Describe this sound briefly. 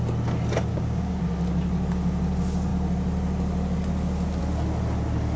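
Jeep engine running steadily at low idle while crawling over rocks.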